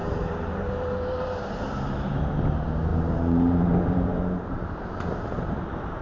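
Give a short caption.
City street traffic at an intersection.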